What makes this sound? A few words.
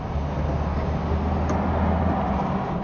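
road traffic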